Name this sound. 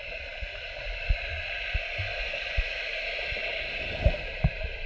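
water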